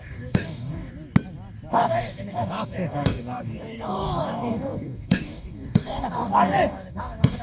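A plastic volleyball struck by players' hands in a rally: six sharp slaps at uneven intervals, with men's voices calling between the hits.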